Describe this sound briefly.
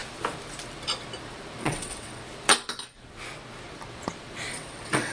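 Dishware knocking and clinking as a plastic bowl of soup is handled on a wooden table: a few separate knocks.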